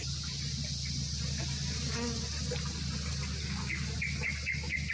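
Asian honey bees (Apis cerana) buzzing faintly at a wooden hive box, over a steady high hiss. Near the end come about six short high chirps in quick succession, about four a second.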